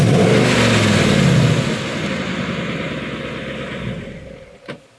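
Car engine revving hard for about two seconds, then easing off and fading away; a single click follows near the end.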